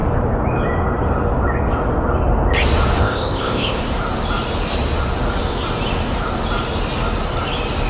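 Outdoor ambience: a steady low rumble with small birds chirping in short repeated notes. A hiss comes in about two and a half seconds in and stays.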